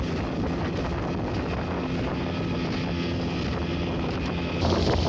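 Small boat's outboard motor running steadily at speed, with wind buffeting the microphone and water rushing past the hull. The drone gets louder near the end.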